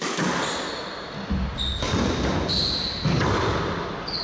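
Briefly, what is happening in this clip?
Squash rally.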